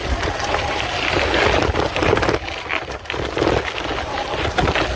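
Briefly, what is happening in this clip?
Bicycle rolling over gravel and rough dirt, its tyres crunching and the bike rattling, with irregular knocks and clicks throughout.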